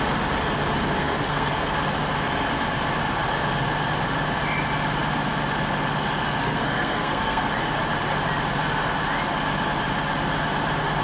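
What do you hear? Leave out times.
Steady, loud running noise of a train.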